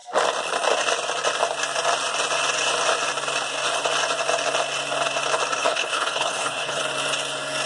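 Vitamix blender with its dry container grinding whole graham cracker sheets into fine crumbs. The motor starts suddenly about half a second in and then runs steadily, with a low hum under the grinding.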